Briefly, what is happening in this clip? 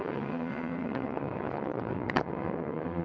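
Snowmobile engine running under constantly changing throttle.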